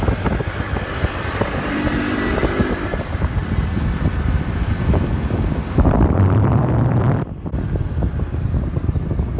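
Motorbike ride: the engine running with wind rushing over the microphone and road noise. The sound grows louder about five and a half seconds in, then drops off suddenly a second and a half later.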